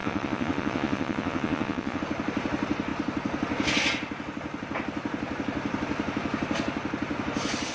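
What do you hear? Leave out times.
Engine of a home-built circular sawbench running steadily while its large blade rips coconut-palm wood lengthwise into planks.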